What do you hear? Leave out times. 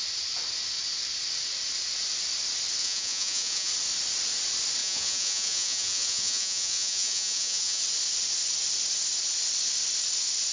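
Steady high-pitched hiss of compressed air flowing through a clip-on air chuck into a Dunlop snow tire that has shifted cords in its tread, over-inflating it toward rupture.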